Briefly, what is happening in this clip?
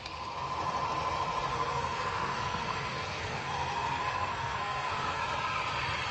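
Model freight train running past on layout track, with a steady low hum of wheels and motor.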